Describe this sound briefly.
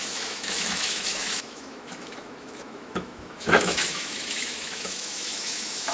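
Kitchen tap running in two short spells as vegetables are rinsed under it, with a few clinks and knocks of a steel bowl and colander in between.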